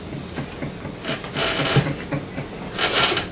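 Two men laughing under their breath: quiet, breathy laugh pulses a few times a second, with stronger gusts of breath about a second in and near the end.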